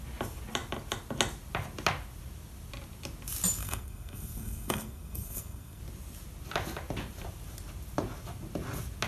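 Scattered light clicks and taps of stained glass panels, a brass lamp cap and a soldering iron knocking together as a glass lamp shade is held and soldered at the top.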